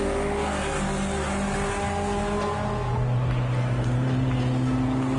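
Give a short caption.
Hill-climb race car engine running hard at high revs, its pitch dropping sharply at each gear change and climbing again as the car accelerates uphill past the listener.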